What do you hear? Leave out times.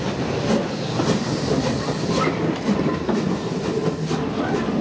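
BR Standard Class 4 2-6-0 steam locomotive 76079 rolling slowly past at close range, tender first: a steady rumble and hiss of the moving engine, with wheels clicking and clanking over rail joints and points.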